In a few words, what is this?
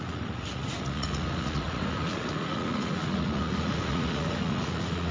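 vehicle engine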